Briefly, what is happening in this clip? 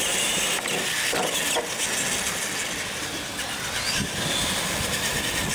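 Electric R/C monster trucks launching and accelerating hard on asphalt. Their motors and geartrains whine under the hiss of the big tyres on the pavement.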